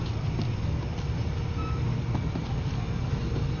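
A steady low rumble under faint background chatter, with light clicks and rustles from plastic bags and plastic baskets being handled.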